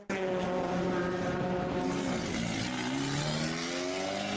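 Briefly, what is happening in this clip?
Race car engines in the pit lane.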